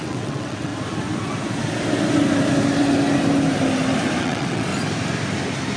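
A distant engine hum over steady outdoor background noise. It swells to its loudest about two seconds in and fades again after about four seconds.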